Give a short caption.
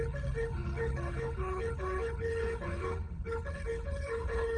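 Bus telolet horn playing a fast tune of short, shifting notes, with a note repeating in a steady pulse and two brief breaks, over the low running of the bus engine.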